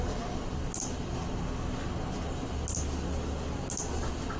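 Computer mouse button clicking: four short, separate clicks spread unevenly over a few seconds.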